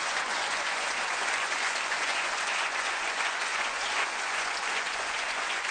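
Theatre audience applauding: steady, dense clapping from many hands.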